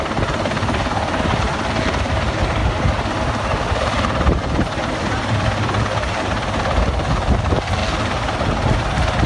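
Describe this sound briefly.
Atlas Oryx twin-turbine transport helicopter hovering low, its rotor and turbines making a loud, steady noise.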